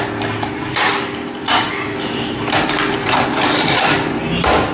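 A telescopic fishing rod's packaging box being opened and handled: a string of irregular sharp clicks and knocks, about eight of them, as the box and rod are handled.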